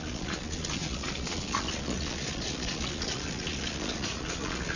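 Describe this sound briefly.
Handheld shower sprayer of a salon shampoo basin running steadily, its water spraying onto the hair and splashing into the sink as the shampoo lather is rinsed out.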